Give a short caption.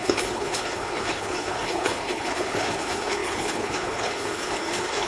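Wooden spatula stirring a thick, simmering rice, coconut and chhana mixture in milk in a pot.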